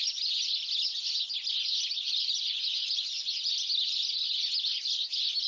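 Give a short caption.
A flock of sparrows chirping without a break, many calls overlapping into a dense, steady chatter.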